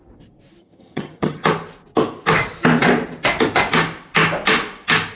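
A hammer striking a plywood cabinet panel: about a dozen sharp wooden knocks in quick, irregular succession, starting a little under one and a half seconds in.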